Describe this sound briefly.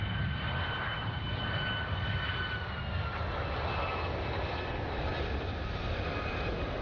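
Boeing 757 jet airliner on final approach with its landing gear down, its two engines giving a steady deep roar with a high fan whine.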